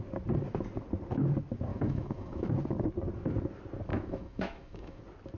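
Irregular footsteps and knocks on a hard floor strewn with debris.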